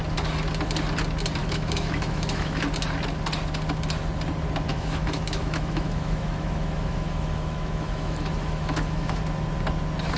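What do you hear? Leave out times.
Steady low drone of a running engine-driven machine, with frequent light clicks and knocks scattered over it.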